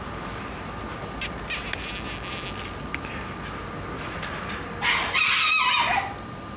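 A Shiba Inu puppy whining faintly: two high, thin whines, the first falling in pitch about four and a half seconds in, the second near the end. Earlier, a click and a short rustle about one and a half seconds in.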